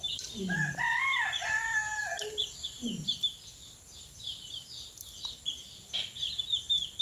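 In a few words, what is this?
rooster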